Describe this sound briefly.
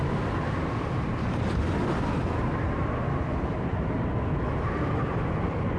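Storm surf crashing against a harbour breakwater wall, with gale wind rushing over the microphone.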